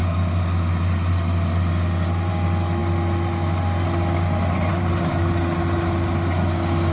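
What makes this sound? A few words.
track loader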